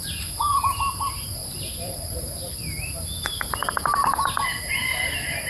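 Zebra doves cooing: a short four-note coo about half a second in, then a louder rapid run of about a dozen staccato notes near the middle. Other small birds chirp faintly in the background.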